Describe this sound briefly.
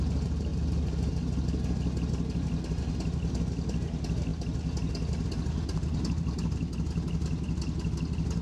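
350 Chevrolet V8 with a tunnel-ram intake and two carburettors, idling steadily in the 1976 AMC Gremlin X it powers.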